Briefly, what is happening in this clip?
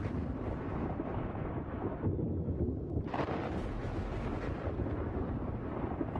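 Deep rumbling and booming entrance effects from an arena sound system for a boxer's ring walk.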